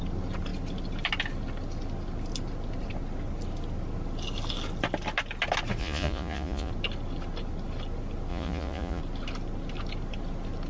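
Close-up chewing and biting of a fried chicken finger, with a few sharp mouth clicks and crunches, loudest about five and a half seconds in, over a steady low hum.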